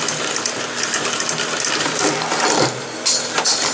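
Ryobi SX2n spinning reel being cranked to wind monofilament line onto its spool: a steady, smooth whir with light, irregular ticks and no squeaking.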